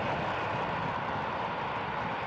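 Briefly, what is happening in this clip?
Rhaetian Railway metre-gauge electric train, a locomotive hauling coaches, approaching.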